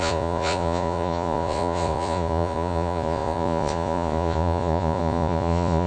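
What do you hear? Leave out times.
Cabin noise of a superconducting maglev (SCMaglev) train pulling away from standstill and slowly gathering speed, still rolling on its rubber support wheels.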